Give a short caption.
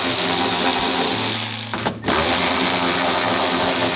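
A power ratchet spinning a bolt in a vehicle's steel floor pan, backing out seat-mounting hardware.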